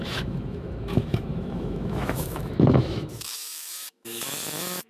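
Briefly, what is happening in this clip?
Cordless Milwaukee M18 Fuel impact driver hammering 2.5-inch star-drive exterior deck screws into lumber, in several short runs of rapid rattling separated by abrupt gaps.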